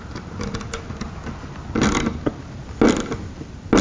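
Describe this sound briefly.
Nut driver tightening a small metal nut down onto a banana-jack binding post on a plywood panel: light scattered metal clicks and a short rattle.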